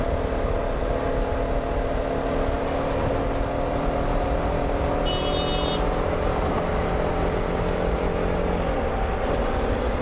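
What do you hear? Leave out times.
Motorcycle engine running steadily at riding speed, mixed with wind and road rumble, heard from the rider's seat.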